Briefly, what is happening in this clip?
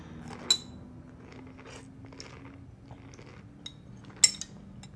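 A fork clinking and scraping against a plate during a meal.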